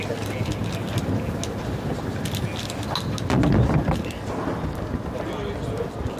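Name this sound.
ambience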